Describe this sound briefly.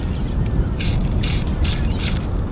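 Fly line being stripped in by hand through the rod guides: a series of short, irregular hissing zips, over a steady low rumble of wind on the microphone.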